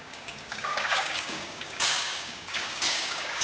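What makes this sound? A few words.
water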